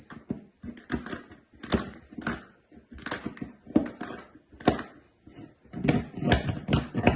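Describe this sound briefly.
Plastic GAN Megaminx being turned one-handed on a wooden tabletop: quick, irregular clicking and clacking of its faces turning.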